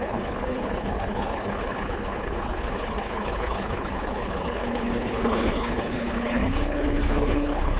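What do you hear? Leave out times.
A large engine running steadily at idle.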